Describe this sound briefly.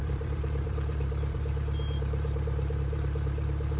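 Suzuki DF140 four-stroke outboard engine idling steadily on flush muffs during its warm-up, its thermostat not yet open.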